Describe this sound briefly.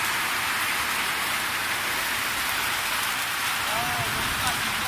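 Steady rain, an even hiss.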